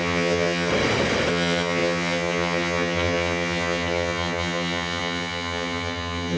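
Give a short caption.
Freight train of biomass hopper wagons rolling past at speed.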